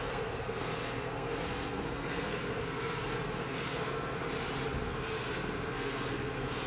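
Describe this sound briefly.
Garbage truck's diesel engine running steadily as it manoeuvres.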